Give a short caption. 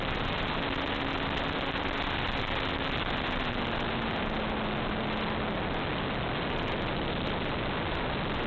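Small propeller-driven RC airplane in flight heard from its onboard FPV camera: a loud, steady rush of motor, propeller and wind noise, with a faint low hum that shifts up and down in pitch as the throttle changes.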